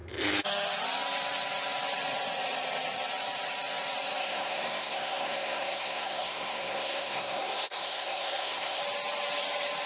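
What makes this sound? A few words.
angle grinder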